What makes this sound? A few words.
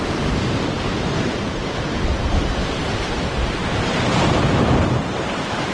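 surf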